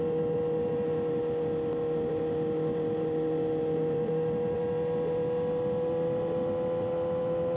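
Motorcycle engine holding a steady cruise: one steady droning note that creeps slightly up in pitch, over a constant rush of road and wind noise.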